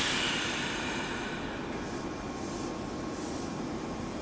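Meitetsu 6500 series electric train standing at the platform: a loud burst of compressed-air hiss that fades away over about two seconds, over a steady low rumble. Later come a couple of faint short hisses.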